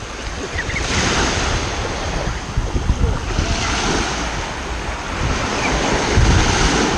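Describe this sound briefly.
Small Baltic Sea waves breaking and washing up a sandy shore, with wind buffeting the microphone.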